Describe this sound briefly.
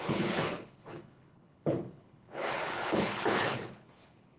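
A warped small-engine cylinder head being lapped flat by hand on sandpaper.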